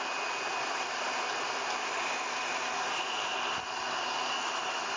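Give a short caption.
Electric food processor running, its blade chopping carrots and onion, with a steady motor whine.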